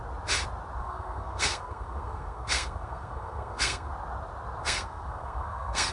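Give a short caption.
Kapalbhati pranayama breathing.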